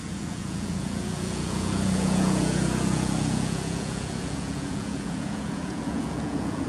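A motor vehicle passing, its engine rising to a peak about two seconds in and then fading away.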